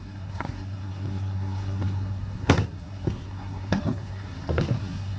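A steady low mechanical hum, with irregular knocks and thuds over it; the sharpest knock comes about two and a half seconds in.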